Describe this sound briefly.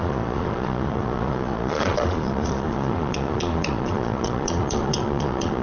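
Small plastic toy pieces handled and set down on a cloth: scattered light clicks and taps with a few short rustles, over a steady low hum.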